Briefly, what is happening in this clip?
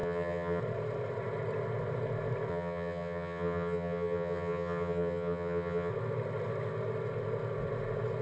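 Seven Marine 557 outboard's supercharged V8 idling steadily, with no change in pitch.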